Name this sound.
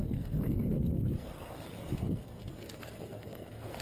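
wind, fish splash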